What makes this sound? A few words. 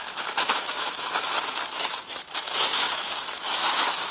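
plastic bag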